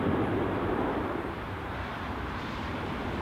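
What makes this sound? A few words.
jet airliner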